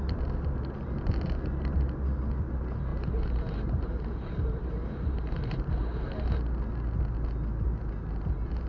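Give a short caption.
Car driving on a city street, heard from inside the cabin: a steady low rumble of engine and tyres on asphalt, with a few light knocks and rattles.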